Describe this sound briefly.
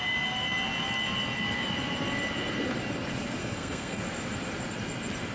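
ÖBB Talent (class 4024 Cityjet) electric multiple units running through the station.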